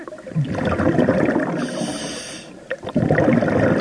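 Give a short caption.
Scuba diver breathing through a regulator underwater.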